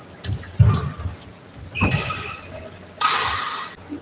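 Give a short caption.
Badminton rally.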